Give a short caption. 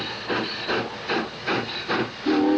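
Steam locomotive exhaust chuffing in a steady beat as it works a heavy train.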